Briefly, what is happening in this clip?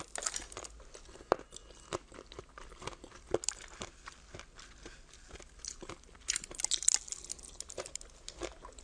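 Close-miked eating of jelly candies on sticks, some coated in sprinkles: repeated crunchy bites and chewing.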